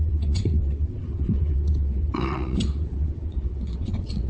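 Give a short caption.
Light metallic clicks and scrapes from a hand-turned threaded brake relining rivet tool as a brake pad rivet is squeezed, with a few sharper clinks.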